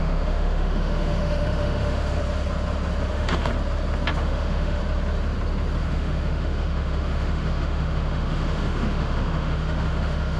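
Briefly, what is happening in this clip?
Fire rescue boat's engines running steadily at low speed, a low even hum, as the boat motors out of its slip.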